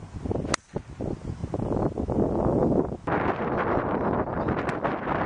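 Wind buffeting the microphone on a golf course, with the sharp click of a golf club striking the ball about half a second in and a fainter strike near the end.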